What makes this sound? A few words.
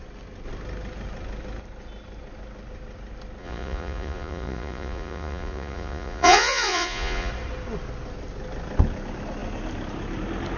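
elephant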